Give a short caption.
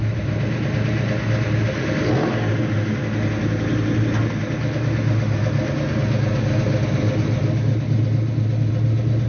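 Classic cars and street rods rolling past slowly in a line, their engines running at low speed in a steady low drone, with a brief rev now and then.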